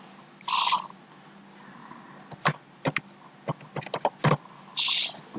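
Computer keyboard keystrokes: scattered single clicks, then a quick run of keys near the middle ending in a louder stroke. Two short breathy hisses stand out, about half a second in and about four and a half seconds in.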